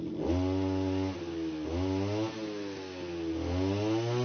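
Mitsubishi TL231 23cc two-stroke brush cutter engine revved hard from idle about half a second in. It then drops back and is blipped up twice more, its pitch rising and falling with each throttle squeeze.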